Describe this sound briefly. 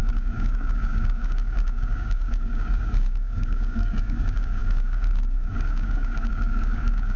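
Off-road vehicle engine running steadily while driving slowly over a rough dirt-and-gravel track, with a heavy low rumble, a steady high whine, and frequent knocks and rattles from the bumps.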